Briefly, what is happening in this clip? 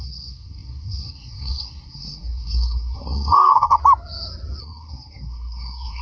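Zebra dove cooing.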